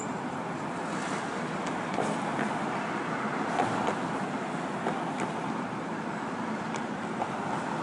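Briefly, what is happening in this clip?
Steady city street traffic noise, with scattered short knocks and clicks.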